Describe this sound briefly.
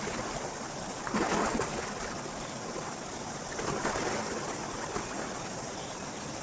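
A clawless otter splashing through shallow river water after a puffer fish.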